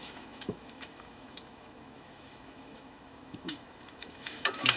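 Small plastic clicks and snaps of an oscilloscope probe being handled, its tip and hook-clip end worked on and off. A few light clicks come first, a sharper one about two-thirds of the way in, and a quick run of clicks near the end.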